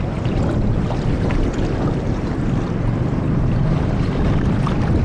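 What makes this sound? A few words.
ocean waves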